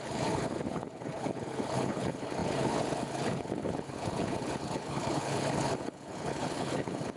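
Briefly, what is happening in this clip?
Honda Rancher ES 350 ATV's single-cylinder four-stroke engine running under way, its pitch shifting now and then as the rider changes speed. A heavy rush of wind and road noise sits over it on the microphone.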